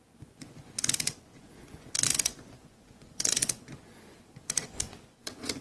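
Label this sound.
ratchet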